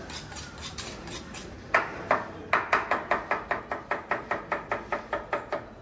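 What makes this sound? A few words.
knife chopping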